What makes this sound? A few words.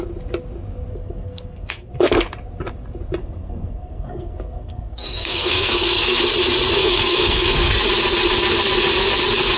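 cordless drill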